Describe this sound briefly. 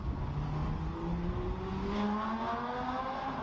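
Lamborghini Gallardo's V10 accelerating away over steady street traffic noise.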